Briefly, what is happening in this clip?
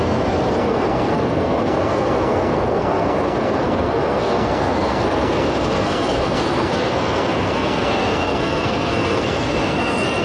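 CTA rapid transit train running on the rails: a steady rumble of wheels on track, with thin high wheel squeals coming and going and a few sharp clicks.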